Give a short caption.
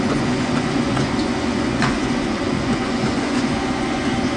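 Steady low hum of background room noise.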